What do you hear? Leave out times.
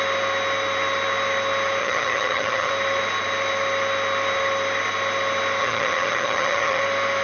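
Vacuum cleaner running continuously: an even rushing hiss of air with a steady motor whine over it, unchanging throughout.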